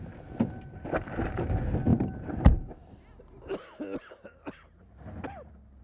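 A series of thumps and knocks, the sharpest about two and a half seconds in, then a man coughing and groaning in pain.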